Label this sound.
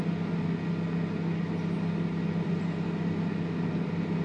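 microwave oven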